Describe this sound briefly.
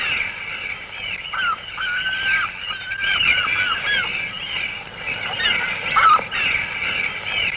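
A seabird colony calling: many birds' cries overlapping in a dense, continuous chorus.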